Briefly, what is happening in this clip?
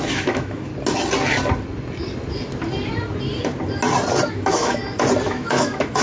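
A perforated steel spatula scraping and knocking against a metal kadai while fried idli pieces are stirred and tossed in masala.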